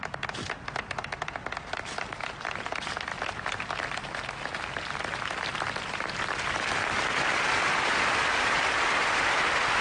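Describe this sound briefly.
Large crowd applauding.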